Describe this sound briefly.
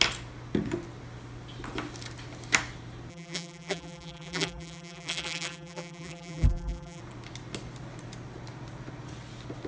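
Plastic LEGO bricks and tiles clicking and rattling as a small LEGO puzzle box is handled and its pieces are pushed and moved.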